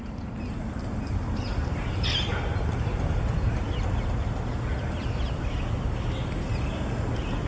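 Birds calling here and there over a steady low rumble, with one louder call about two seconds in.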